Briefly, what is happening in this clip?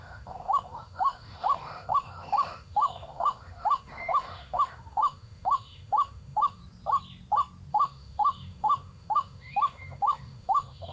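White-breasted waterhen (ruak-ruak) call.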